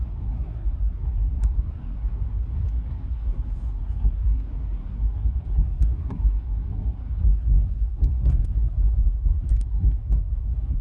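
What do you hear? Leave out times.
Steady low rumble of a car driving on a wet road, heard from inside the cabin.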